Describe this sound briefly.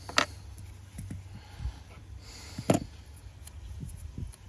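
A few light clicks and taps of small repair tools on the opened iPhone XR's parts.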